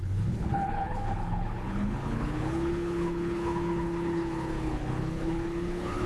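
Big-block Ford V8 in a 1965 F100 pickup pulling hard under heavy throttle, heard from inside the cab. The engine note climbs steeply for a few seconds, holds high, then drops sharply near the end as the automatic transmission upshifts.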